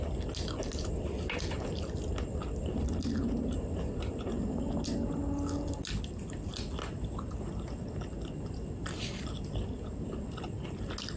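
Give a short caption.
Close-miked chewing and mouth sounds of a person eating rice and curry by hand, with sharp crunches and wet smacks scattered irregularly throughout.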